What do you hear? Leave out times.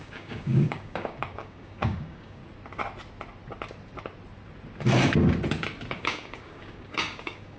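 Hard plastic parts of a box fan being handled and knocked against each other and the work surface: scattered clicks, rattles and knocks.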